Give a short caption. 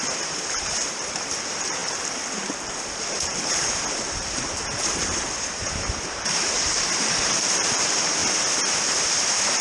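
Rushing water of grade 3 river rapids heard from a kayak.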